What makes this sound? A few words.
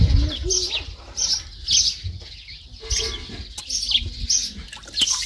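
bird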